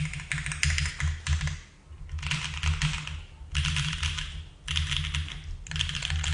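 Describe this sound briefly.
Typing on a Neo70 mechanical keyboard with Mode Obscuras switches, an aluminium plate, no case foam and GMK Serika keycaps.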